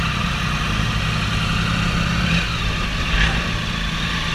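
Triumph Sprint ST 1050's three-cylinder engine running steadily at low revs as the motorcycle rolls slowly forward.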